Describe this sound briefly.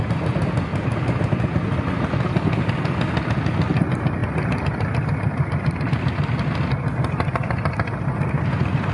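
Vintage tractor engine working under load as the tractor drags a weighted sled of a bucket and a log across dirt.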